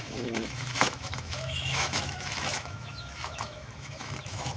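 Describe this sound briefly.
German shepherd puppy chewing and tearing a sheet of cardboard: faint, scattered crinkles and rips, with paws scraping on gravel.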